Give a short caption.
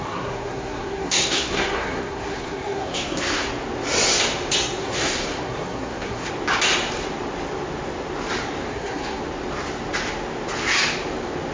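A freestanding metal pull-up station knocking and creaking as it takes the load of repeated pull-ups.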